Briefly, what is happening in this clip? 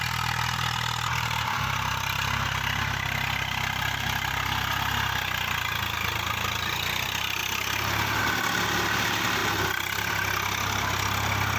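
Swaraj 855 FE tractor's three-cylinder diesel engine running steadily under load as it pulls a cultivator through the soil.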